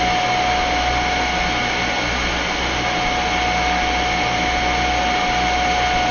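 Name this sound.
TIG welding arc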